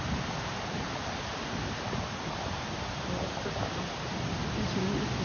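High floodwater pouring over a low dam and churning in the foaming whitewater below: a steady rushing roar.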